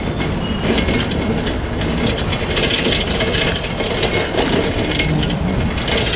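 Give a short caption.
Rental bicycle rattling and clicking as it is ridden over a paved path, with wind rushing on the microphone.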